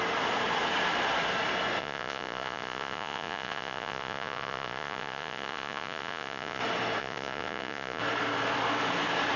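Colas Rail Class 66 diesel-electric locomotive's two-stroke V12 diesel engine running steadily as the locomotive stands at the platform. A steady low engine note, with steady higher whining tones above it.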